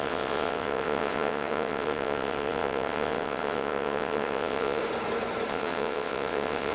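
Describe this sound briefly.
Metal lathe turning a 12L14 free-machining steel bar, the turning tool taking a cut of another hundred thousandths off the outside diameter and throwing off crisp chips. A steady machine hum under the noise of the cut.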